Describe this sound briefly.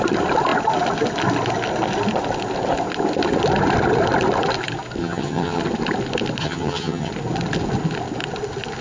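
Scuba diver breathing underwater through a regulator, heard through the camera housing.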